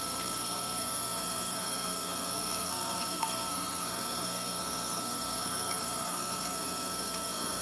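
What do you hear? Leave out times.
Steady electrical buzz of a Frantz magnetic separator running, several fixed tones held at an unchanging level.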